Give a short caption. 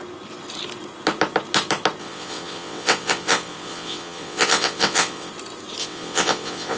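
Metal utensil clicking against the side of a glass mixing bowl while stirring flour into a thick sugar syrup: faint, irregular clicks, some single and some in quick clusters of three or four.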